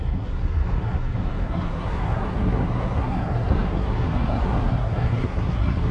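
Steady rumble of a car being driven, with wind buffeting on the microphone and a broad hiss that swells and fades in the middle.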